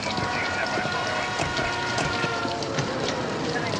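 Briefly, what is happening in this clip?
Outdoor night ambience.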